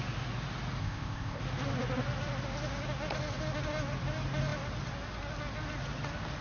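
Bees buzzing close by, a wavering drone that comes in about one and a half seconds in and carries on through the rest, over a steady low hum, with one short click midway.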